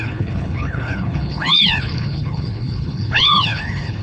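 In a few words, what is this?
kitten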